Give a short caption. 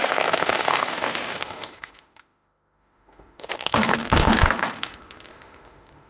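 A car tyre crushing objects under its weight.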